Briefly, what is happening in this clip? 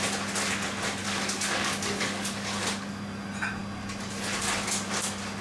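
Soft, irregular rustling and scuffing noises close to the microphone, in two spells, over a steady low electrical hum.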